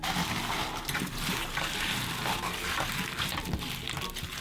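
Clear blue slime packed with foam beads being folded and squeezed by hand: a dense, continuous crackling with many small pops as the beads are worked through the slime.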